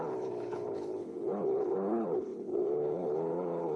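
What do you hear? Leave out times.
Simulated engine sound from a 1:10 scale RC crawler's sound module, revving up and down in pitch with the throttle.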